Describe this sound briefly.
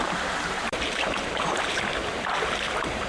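Shallow, rocky stream flowing steadily.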